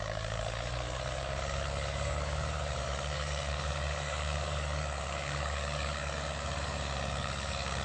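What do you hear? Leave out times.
Diesel engines of a Fiat 640 and a Belarus MTZ-50 tractor, running hard under heavy load while pulling a loaded sugarcane trolley stuck in mud.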